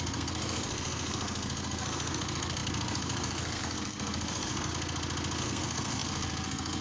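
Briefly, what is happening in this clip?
Mini screw press for palm fruit running steadily under load while it expels pressed fibre, a loud even machine sound with a fast rattle.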